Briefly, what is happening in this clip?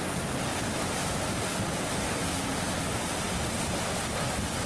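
A Liberty ship's single propeller churning the water at the stern, a steady rushing and splashing of prop wash over a low hum.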